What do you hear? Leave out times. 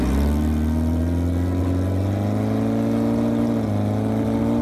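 Nitrous Suzuki Hayabusa drag bike's inline-four engine at the starting line, revving unevenly.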